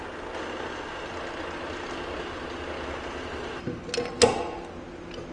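Steady mechanical hum in a machine shop, with a few metal clanks from a chain hoist's chain and hook about two-thirds of the way through, one of them clearly the loudest.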